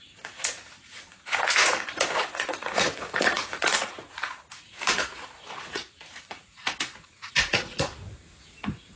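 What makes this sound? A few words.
packaging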